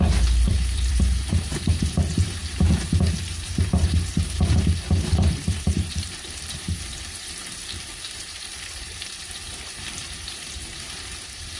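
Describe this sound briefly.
Ripe tomatoes being grated on a stainless-steel box grater: many quick, wet rasping strokes over a steady hiss.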